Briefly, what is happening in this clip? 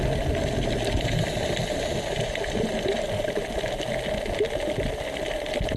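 Scuba diver's exhaled bubbles bubbling out of a regulator, recorded underwater.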